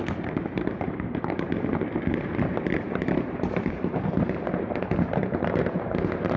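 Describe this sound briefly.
Many fireworks going off at once from all around: a continuous, dense crackle of overlapping bangs and pops that never lets up.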